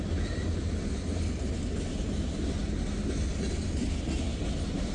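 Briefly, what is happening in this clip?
Cars of a mixed manifest freight train rolling past, their steel wheels running on the rails in a steady, heavy rumble that stays even throughout.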